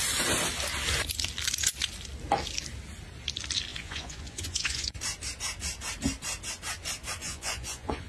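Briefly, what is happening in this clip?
Close-up handling sounds: objects being rubbed, scraped and set down.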